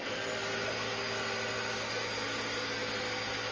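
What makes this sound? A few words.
stirrer motor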